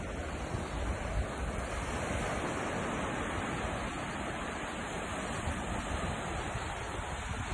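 Sea surf breaking and washing onto a sandy beach in a steady rush, with wind gusting and rumbling on the microphone.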